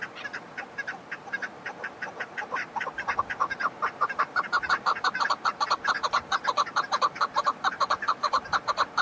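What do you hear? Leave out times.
Chukar partridge calling.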